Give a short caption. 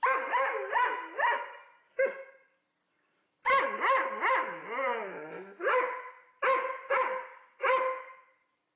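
Red Doberman barking and yowling in a tantrum: a run of loud, pitched barks in two bursts.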